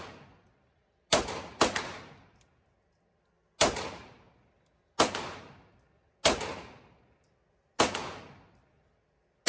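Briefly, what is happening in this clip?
Semi-automatic pistol fired at an indoor range.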